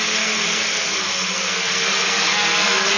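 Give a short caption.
Homebuilt quadcopter's four electric motors and propellers running in flight: a steady hum with a high whine on top, wavering slightly in pitch and swelling louder a few times as it manoeuvres.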